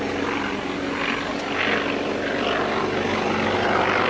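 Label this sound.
propeller airplane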